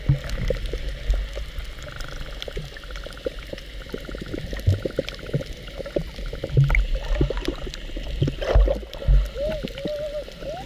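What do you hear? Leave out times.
Muffled underwater water noise from a snorkeling action camera.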